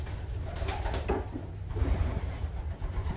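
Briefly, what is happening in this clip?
Racing pigeons cooing, over a low rumble with a few sharp knocks.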